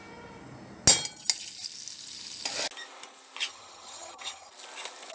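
Spice-marinated paneer cubes going into hot oil in a kadai and frying: a sharp knock about half a second in, then steady sizzling with scattered crackles.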